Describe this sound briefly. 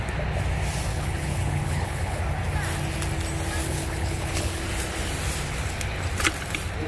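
Low, steady rumble of idling emergency-vehicle engines, with faint voices in the background.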